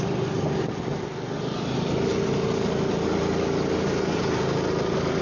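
Small motor scooter's engine running while riding along a road at moderate speed, with road and wind noise. It eases off briefly about a second in, then picks up again with a steady hum.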